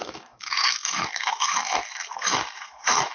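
Close-up crunching and chewing of Doritos 3D Crunch three-cheese chips, hollow puffed corn snacks: a quick, uneven run of crisp crunches.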